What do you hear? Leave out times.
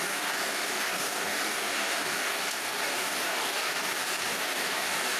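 UGT-10 multi-purpose crop thresher driven by its diesel engine, running steadily while threshing and cleaning quinoa.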